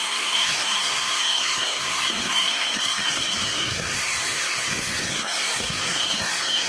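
Electric angle grinder with a sanding mop running steadily against steel plate, stripping rusty steel back to bare metal, with a constant high motor whine. Wind gusts buffet the microphone in the second half.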